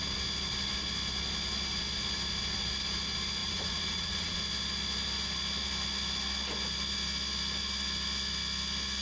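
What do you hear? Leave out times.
1910 Swedish E2 steam locomotive heard from the top of its boiler: a steady hiss of steam with several high, even whining tones over a low rumble.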